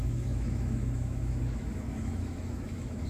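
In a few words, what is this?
hum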